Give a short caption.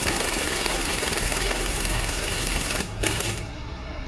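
Pneumatic impact wrench hammering on the forcing screw of a hub bearing press, drawing the wheel hub back into the wheel bearing: four short bursts.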